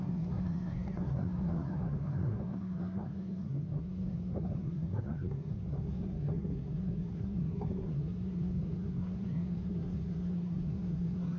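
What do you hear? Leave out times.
Motorboat engine running steadily under load while towing a tube, with wind buffeting the microphone and wake water rushing behind the boat.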